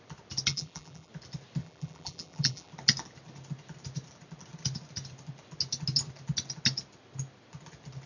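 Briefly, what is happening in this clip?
Typing on a computer keyboard: quick, uneven runs of key clicks with short pauses between words and phrases, over a faint steady low hum.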